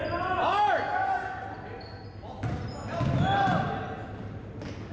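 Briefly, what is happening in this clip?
Basketball game in a gym: a ball bounces on the hardwood floor, sneakers squeak in short chirps, and players and spectators call out indistinctly, all echoing in the large hall.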